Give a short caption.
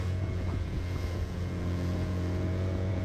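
Outboard motor running steadily at speed as an inflatable boat planes through choppy water.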